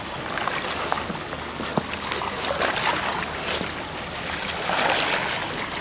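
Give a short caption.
Shallow water washing and trickling among rocks in slow swells, with a few sharp splashes.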